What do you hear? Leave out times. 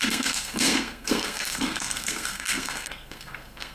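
A person chewing a crunchy peanut brittle bar.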